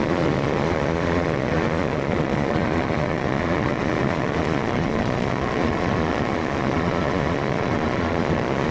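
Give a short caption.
Steady engine and road noise of a bus, heard from inside the cabin.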